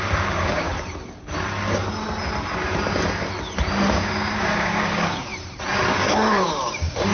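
A 600 W hand-held immersion blender running with its blade down in a glass bowl of thin ricotta and milk batter, pausing briefly twice before running on.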